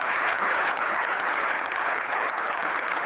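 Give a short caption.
Large audience applauding loudly.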